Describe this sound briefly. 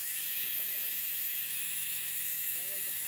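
Diesel truck engine idling.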